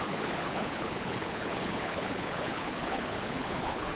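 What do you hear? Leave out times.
A rocky mountain river rushing over rapids, a steady hiss of flowing water.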